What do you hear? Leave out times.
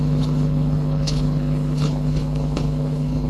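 Steady electrical mains hum with a low buzz, the loudest sound.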